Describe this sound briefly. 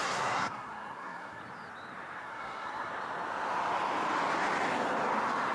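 Boeing 737-800's CFM56-7B jet engines running at taxi power, a steady jet whine and rush.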